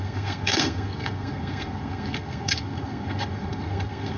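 A crisp crunch as a slice of raw cucumber is bitten, a little under a second in, followed by a few faint crunches of chewing.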